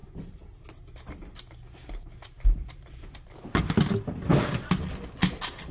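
Plastic finger-pump spray-butter bottle being pumped over popcorn: a string of sharp, irregular clicks with short hissy sprays, thickest about three and a half to four and a half seconds in, along with the rustle of handled popcorn.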